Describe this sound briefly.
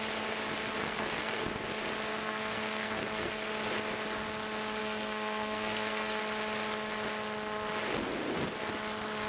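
Onboard sound of an FPV model aircraft's motor and propeller: a steady hum at a nearly constant pitch. A few brief rushes of wind noise hit the onboard microphone.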